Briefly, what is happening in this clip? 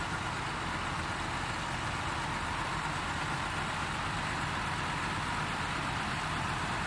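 A vehicle engine idling at a steady pitch under a steady outdoor rush.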